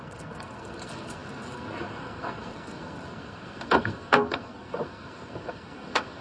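Car door being unlocked and opened: a couple of sharp clunks close together about three and a half seconds in, then a few lighter clicks, over a steady street background.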